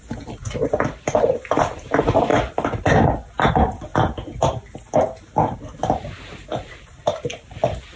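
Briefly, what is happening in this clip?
Dog chewing on something held between its front paws.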